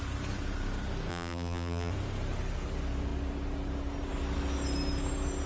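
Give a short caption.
Deep, steady rumble of cars idling in stalled traffic.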